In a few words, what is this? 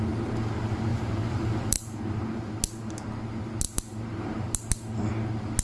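fishing reel dial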